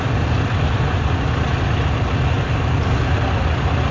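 Fire engine's diesel engine idling close by with a steady low rumble.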